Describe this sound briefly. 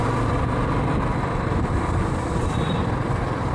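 Motorcycle riding in city traffic.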